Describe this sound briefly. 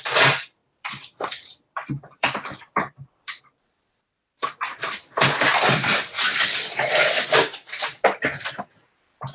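Books and a cardboard box being handled while unpacking: stop-start rustling and knocks.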